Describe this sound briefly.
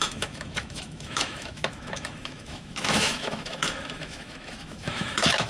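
Scattered light clicks and rattles of hand tools and small plastic and metal parts as a desk fan's plastic switch housing is pulled apart.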